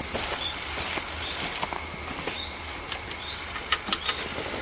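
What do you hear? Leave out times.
Light handling noise from gloved hands and an oily rag working around an engine's dipstick tube: scattered faint clicks and rubs.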